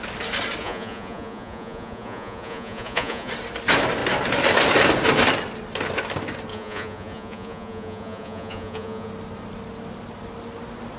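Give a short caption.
A Caterpillar material handler's grapple claw crushing the body of a Mercedes-Benz SLS AMG, with repeated loud crunching and cracking of metal and glass in irregular bursts over the machine's steady engine hum.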